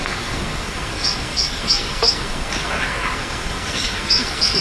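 A small bird chirping: short high notes in quick runs of about four, twice, over a faint steady background hiss. A single sharp click a little over two seconds in.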